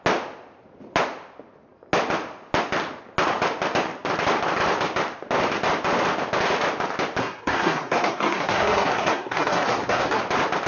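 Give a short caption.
A Phoenix Fireworks "Sawa" 1,000-round firecracker string going off.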